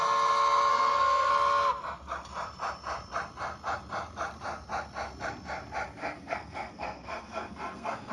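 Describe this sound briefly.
Sound-equipped H0n3 model of a Colorado & Southern Mogul steam locomotive.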